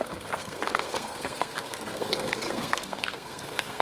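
Riding noise from a bicycle on the road: a steady rush of wind and tyre noise with scattered small clicks and rattles.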